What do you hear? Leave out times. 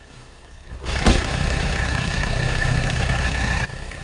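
A motor vehicle engine running.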